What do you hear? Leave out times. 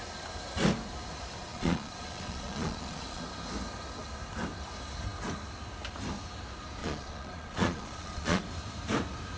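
LNER Thompson Class B1 steam locomotive No. 1264 pulling away.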